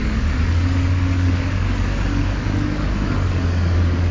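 Buses running close by: a steady low engine drone that grows stronger about a second in, with a faint hum of tones above it, over the hiss of road traffic.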